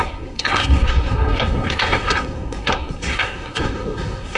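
Irregular metallic clinks and knocks, with a low rumble about a second in, as a transmission jack is worked up under a 4L80E automatic transmission.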